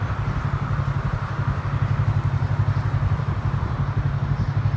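Sport motorcycle engine idling steadily, with a low, even pulsing.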